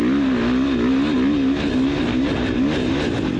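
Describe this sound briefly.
Dirt bike engine running hard while being ridden, its pitch rising and falling constantly as the throttle is worked.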